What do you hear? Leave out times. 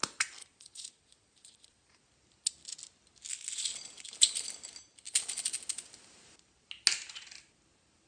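Small plastic beads rattling in a little plastic bottle as they are shaken out into a glass bowl of slime: several bursts of bright clatter with a few sharp clicks between them.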